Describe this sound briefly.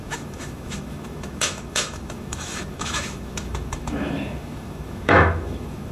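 Stainless mesh flour sieve being shaken and tapped over a glass mixing bowl: a faint steady rustle of flour sifting through the mesh, broken by about nine sharp, irregular taps of the sieve.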